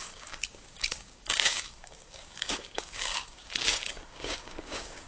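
A person chewing and crunching crackers, picked up close by a lapel mic: irregular crisp crunches all through.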